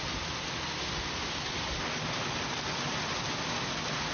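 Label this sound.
rain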